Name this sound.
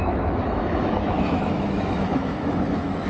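train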